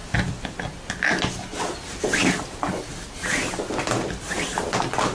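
Paracord being pulled through under and over other strands of cord on a Turk's head board with a metal fid: irregular rustling swishes of cord sliding against cord, with small clicks and taps.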